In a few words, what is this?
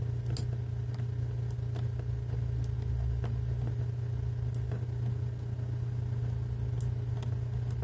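combination padlock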